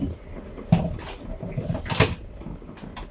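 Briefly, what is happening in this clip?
Plastic training cones being picked out and knocked together.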